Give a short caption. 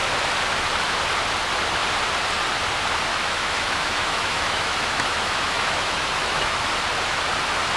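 Steady rush of a fast-flowing mountain creek.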